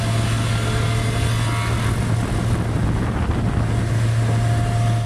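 Hydraulic sawmill's four-cylinder diesel engine running steadily with a low hum, under the dense hiss of the saw working oak; the high hiss eases a little over two seconds in.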